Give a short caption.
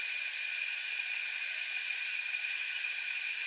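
A chorus of katydids calling: a steady, high-pitched insect drone made of several continuous shrill tones, the highest pulsing rapidly and evenly.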